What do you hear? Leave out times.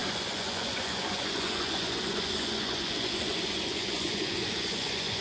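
Creek water flowing and splashing steadily, a continuous rushing sound.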